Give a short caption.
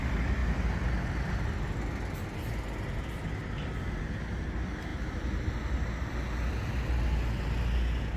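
Road traffic going by: a steady rumble of cars and buses.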